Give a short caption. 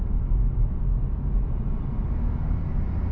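Road and engine noise heard from inside a moving car: a steady low rumble of tyres and engine.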